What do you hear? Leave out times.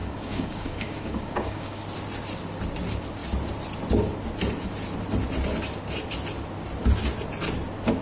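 Cloth towel wiping and rubbing over a stainless steel gas stove top, with scattered light knocks and clicks.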